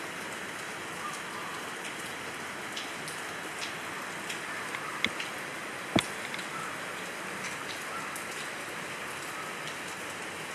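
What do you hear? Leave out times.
Steady rain falling, an even hiss with a few sharp drop taps scattered through it.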